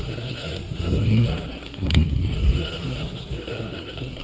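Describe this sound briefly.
Steady rolling noise of a wheeled rig pulled by a dog team over a gravel road, with wind buffeting the microphone and a few irregular low thumps from bumps or gusts.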